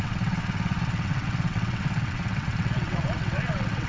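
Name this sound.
engine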